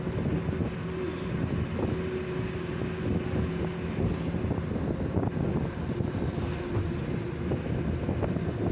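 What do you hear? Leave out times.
Bus engine and road noise heard from inside the passenger cabin while driving, a steady drone with a few light knocks, and wind coming in through the open side window.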